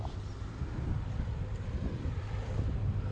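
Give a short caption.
Air hissing out of a car tyre's valve stem through a tyre deflator gauge.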